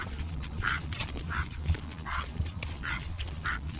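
Pit bull panting hard in short, even breaths, about two to three a second, while straining against its leash.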